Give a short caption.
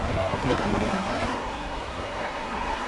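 Ocean waves in steady surf.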